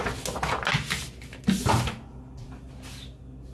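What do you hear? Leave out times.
Paper and fabric handling: butcher paper and a Teflon sheet rustling and crinkling as they are lifted off.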